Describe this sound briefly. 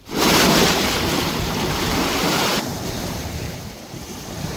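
Wind buffeting the microphone over choppy reservoir water, an even rushing noise.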